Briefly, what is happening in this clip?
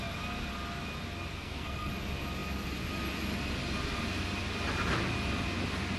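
John Deere 350D LC excavator's diesel engine running hard with a steady high whine, with scattered knocks and clanks as the bucket works broken asphalt chunks.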